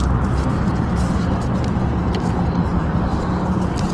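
A steady low engine drone runs under light scrapes and clicks as a wet rope is hauled over a rough concrete edge.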